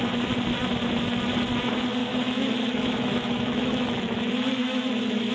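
Multirotor drone's motors buzzing steadily in flight, a constant whine with overtones. A low rumble under it drops away about four and a half seconds in, and the pitch wavers slightly near the end.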